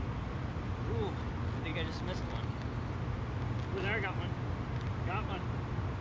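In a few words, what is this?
motor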